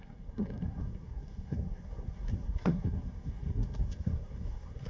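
Wind buffeting the microphone, with kayak paddle blades dipping and splashing in irregular strokes; the loudest splash comes about three seconds in.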